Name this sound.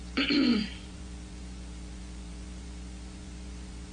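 throat clearing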